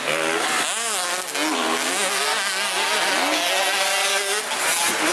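Several motocross bike engines revving hard on a dirt track, the pitch climbing and dropping again and again as the riders go through the gears, with more than one engine heard at once.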